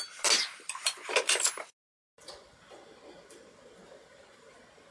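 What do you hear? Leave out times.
Pliers gripping and bending a thin laser-welded steel sheet clamped in a bench vise: a run of irregular metallic clinks and scraping rasps.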